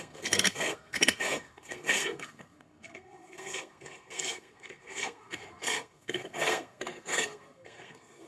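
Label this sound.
bow lathe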